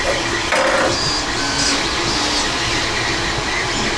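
Steady room hum with one short, soft rustle about a second in.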